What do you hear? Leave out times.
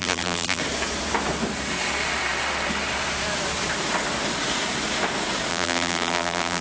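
Steady rushing hiss of fire-hose water streams over the running engine of fire apparatus.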